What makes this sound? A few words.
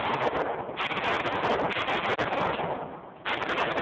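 gunshot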